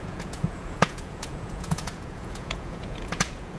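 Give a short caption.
Scattered, irregular sharp clicks and snaps over a low, steady background noise.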